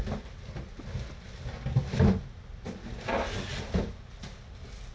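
Plastic-bagged model-plane kit parts being handled and crinkled, with a few knocks of parts set down on the table, the sharpest about one and a half seconds in and a stretch of rustling a second later.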